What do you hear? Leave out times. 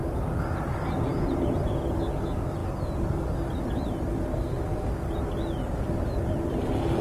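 Boeing 787-9 taxiing at low thrust: a steady low jet-engine drone with a held tone and a wind-like rumble. Small birds chirp over it in short, quick calls.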